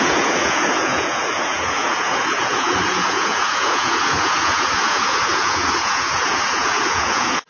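Steady rushing wash of sea surf on a beach, even and unbroken except for a very brief dropout just before the end.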